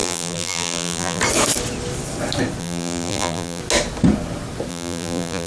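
Mostly near silence, with faint ticks of hands and a tool handling a circuit board, then two sharp clicks close together about three and a half seconds in as the tool's tip is set against the board.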